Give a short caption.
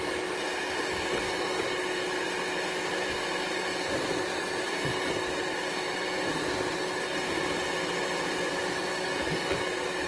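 A few light taps.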